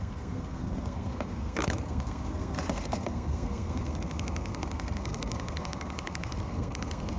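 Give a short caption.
Steady low rumble in a vehicle cabin.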